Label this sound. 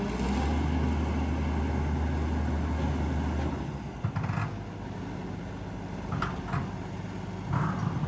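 truck engine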